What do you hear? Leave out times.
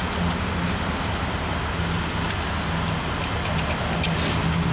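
Plastic air filter box and intake duct of a Ford 6.4L diesel pickup being worked loose and pulled out by hand: scattered clicks and rattles.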